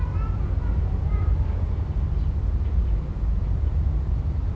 In the square, in front of the temple, Birds singing, Small village
Zoom H2n MS +XY